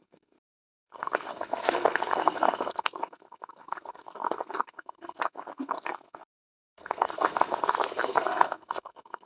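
Thick fish curry bubbling and spluttering at the boil in a steel wok, a dense run of small pops that starts about a second in, breaks off briefly a little past halfway, then resumes and fades near the end.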